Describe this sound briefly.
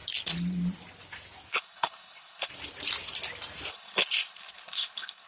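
Scattered small clicks and taps of plastic play-dough toys and tools being handled, with a few sharper knocks.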